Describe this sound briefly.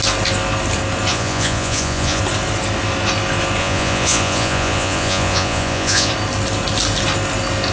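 Sparse soft clicks and wet squishes of shellfish being picked apart and eaten by hand.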